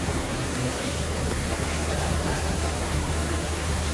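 Tour boat under way: a steady low engine hum under the rush of churned water and wind buffeting the microphone.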